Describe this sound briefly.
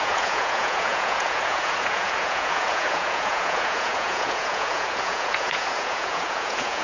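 Shallow creek water rippling over stones in a riffle.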